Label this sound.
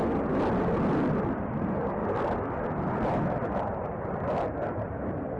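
jet engine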